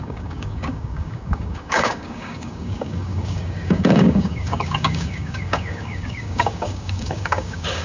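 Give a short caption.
Hand work in a car engine bay: scattered small clicks, taps and rattles of parts and fittings being handled.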